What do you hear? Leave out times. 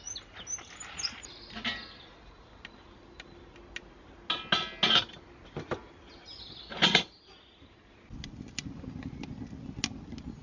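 Small wood fire of kindling catching in a garden chiminea.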